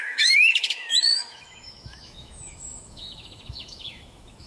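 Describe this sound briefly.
Common blackbird singing.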